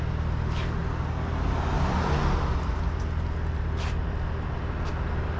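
Street traffic: a car passes by, swelling and fading about two seconds in, over a steady low rumble of traffic.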